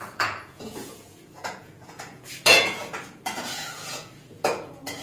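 Dishes and metal utensils being handled on a kitchen counter: a series of clinks and clatters as crockery is picked up and set down, the loudest clatter about halfway through.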